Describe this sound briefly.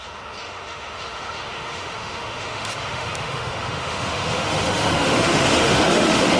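A train passing on the track.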